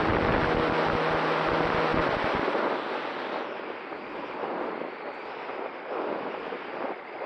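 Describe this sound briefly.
Airflow buffeting the microphone of an onboard camera on a Cularis model glider in flight.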